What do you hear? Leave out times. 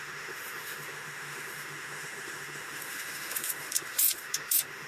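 Sped-up workshop handling sounds: scattered sharp clicks and clinks of aluminium aircraft parts, Clecos and hand tools being picked up and set down, over a steady hum.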